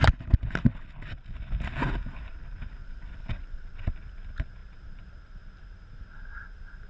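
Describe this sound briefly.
Knocks and low rumble of handling noise on a pole-mounted action camera aboard a fishing boat.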